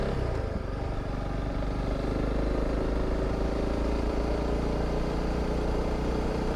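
Honda CRF300 Rally's single-cylinder engine running steadily under way, its note dipping about half a second in and then holding steady.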